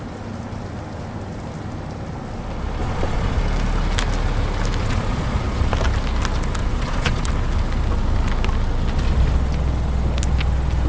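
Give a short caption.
Steady rain-like hiss over a faint low hum.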